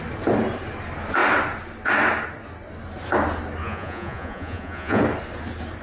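Chef's knife slicing a carrot on a plastic cutting board: six sharp knocks, unevenly spaced about a second apart, each as the blade cuts through and strikes the board.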